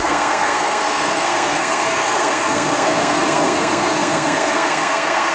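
BRS titanium backpacking stove burner lit on propane from a one-pound bottle through an adapter. The flame catches about a third of half a second in, then burns with a steady rushing hiss. Propane's higher bottle pressure gives a bigger flame than isobutane.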